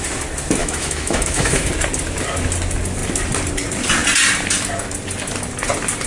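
Light metallic clicks and knocks from a loaded touring bicycle being wheeled by hand, its parts and panniers rattling, with a brief hiss about four seconds in.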